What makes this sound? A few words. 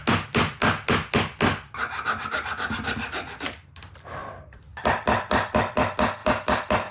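wood rasping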